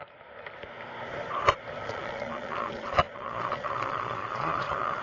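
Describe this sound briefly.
Muffled underwater noise picked up by a camera in a waterproof housing: a steady hiss with scattered sharp clicks.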